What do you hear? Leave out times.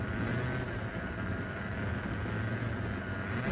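O.S. 61SF two-stroke glow engine of a model airplane running at high speed in flight, picked up close by an onboard camera.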